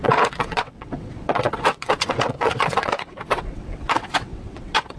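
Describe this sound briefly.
Makeup bottles, tubes and compacts of plastic and glass being set down and shifted about in a clear acrylic drawer organizer: a run of irregular clicks, clacks and knocks.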